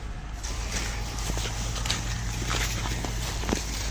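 Footsteps of a donkey and a person walking over dry crop stubble: irregular crunching steps and hoof clicks that begin about half a second in.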